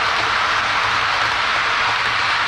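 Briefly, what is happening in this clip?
H0-scale model trains running past on layout track: a steady rolling rattle of metal wheels on the rails and over the rail joints.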